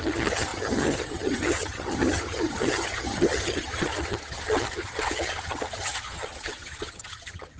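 Wind rumbling and gusting on the phone microphone over water lapping at the edge of a shallow sandbar, an irregular unpitched noise with no other event standing out.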